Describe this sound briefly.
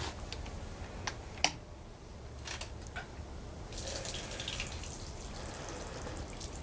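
Water trickling and dripping in a two-tier garden fountain, with scattered sharp clicks.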